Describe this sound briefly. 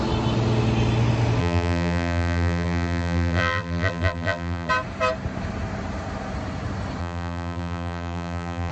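Decorated farm tractors driving past one after another, their diesel engines running.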